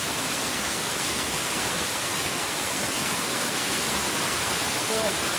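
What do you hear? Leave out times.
Steady rush of a forest river cascading over rocks in rapids and small falls.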